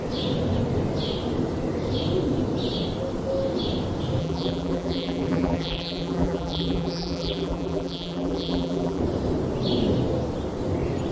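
A bird calling in a steady series of short, high chirps, each under a second apart, over a low steady background rumble.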